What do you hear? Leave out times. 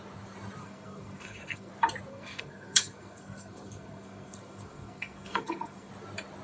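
Scattered knocks and clicks from a storage water heater tank being lifted and hooked onto its wall brackets.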